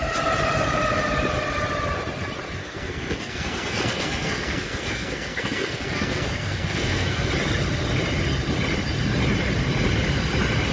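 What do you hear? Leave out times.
Aurizon container freight train passing.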